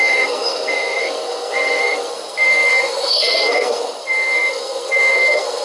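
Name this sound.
reversing alarm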